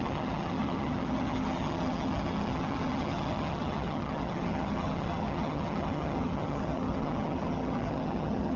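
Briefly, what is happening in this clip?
Boeing 777F freighter's GE90 jet engines running at taxi power as it taxis past, a steady whine and rumble.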